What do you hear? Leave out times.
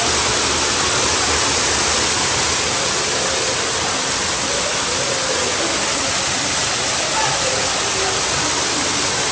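Steady, even rush of a waterfall.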